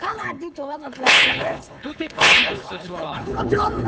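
Two loud, sharp, noisy cracks about a second apart, like whip cracks or slaps, between brief voice sounds.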